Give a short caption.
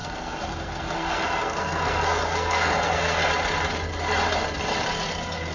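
A steady low drone that fades in from silence.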